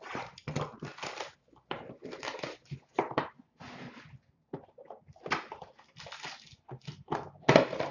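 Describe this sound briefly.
Crinkling and tearing of a sealed trading-card box's plastic wrap and cardboard as it is unwrapped and torn open by hand.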